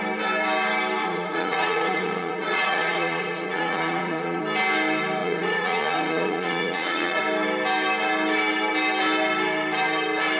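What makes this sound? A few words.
church bell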